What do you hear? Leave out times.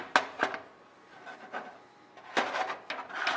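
Cleco sheet-metal fasteners being handled and set into drilled holes in aluminium with cleco pliers: irregular metallic clicks and clinks in short clusters, with pauses between them.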